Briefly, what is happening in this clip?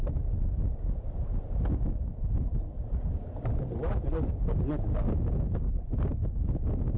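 Wind buffeting the microphone, a loud continuous low rumble.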